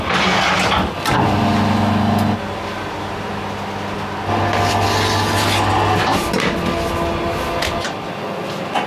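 Commercial kitchen work on udon dough: several sharp knocks and clunks on stainless steel, with a low machine hum that comes on twice, each time for one to two seconds.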